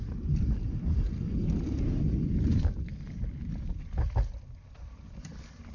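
Mountain bike ridden fast along a dirt singletrack: wind buffeting the microphone and tyres rumbling over the trail, with scattered clicks and a few sharp knocks a little past three and a half seconds in, then quieter for the last second or two.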